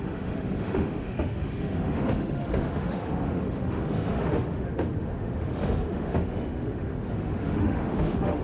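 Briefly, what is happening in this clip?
Train of fuel tank wagons rolling past while reversing, the wheels knocking irregularly over the rail joints with a few short, high wheel squeals. The diesel locomotive's engine hum rises in the later part as it passes.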